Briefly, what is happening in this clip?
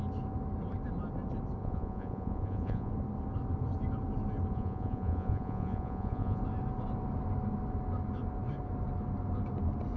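Moving car heard from inside the cabin: a steady low rumble of tyres and engine on the road.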